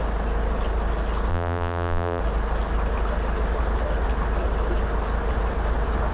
Ein Tag an meinem Fenster - 2020-03-25
Baden-Württemberg, Deutschland